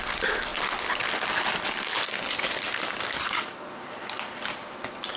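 Clear plastic zip-top bag crinkling and rustling as it is handled, dense for about three and a half seconds, then a few faint clicks.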